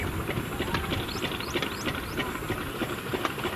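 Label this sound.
bird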